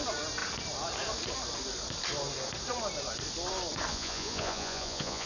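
A ball bounced repeatedly, about three sharp bounces every two seconds, with voices talking in the background.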